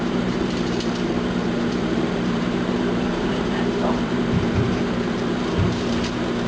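Microwave oven running: a steady electrical hum with fan noise. There are a few faint ticks and a couple of low bumps.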